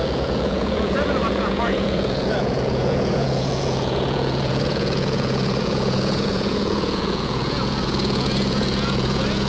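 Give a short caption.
Helicopter running on the pad: a loud, steady drone with a low hum.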